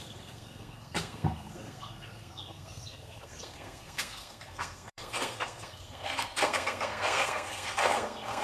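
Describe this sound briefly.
Water splashing and pouring as it is scooped by hand from a concrete water tank and poured from a plastic scoop, with a few sharp knocks of containers. Birds chirp in the background.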